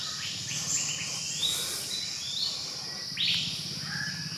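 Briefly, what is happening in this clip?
Forest ambience: birds chirping and calling over a high-pitched insect buzz that pulses in a steady rhythm.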